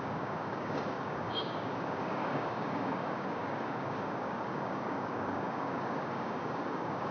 Parkhurst Road, London - Out on the Street
Late afternoon recording, sun is setting. Standing awkwardly on the street with a recorder + microphone. Shotgun mic, blimp. People seemed to be avoiding me when they sit my equipment by crossing the street.
London, UK, 5 March 2016, 17:00